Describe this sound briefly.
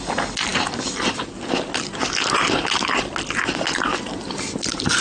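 Crunching bites and chewing of a raw red apple.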